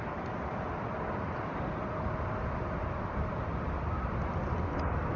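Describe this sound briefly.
Steady outdoor background rumble and hiss, even throughout, with no clear single source.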